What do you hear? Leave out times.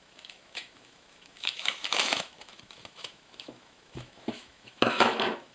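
Sticker packet being opened: the paper wrapper crinkles and tears in several short bursts.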